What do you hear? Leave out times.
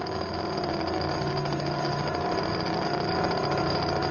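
Amplified grand piano, its strings resonating and its mechanical noises picked up by microphones inside the instrument and played back through speakers. It makes a steady drone of several held tones over a hiss that slowly grows louder.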